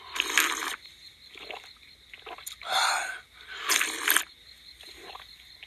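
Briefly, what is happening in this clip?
A man slurping and gulping water straight from a muddy pool with his mouth.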